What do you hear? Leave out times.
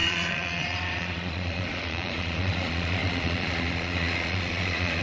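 A pack of racing karts' two-stroke engines running hard past at close quarters, many engine notes rising and falling together as the karts rev through the corners.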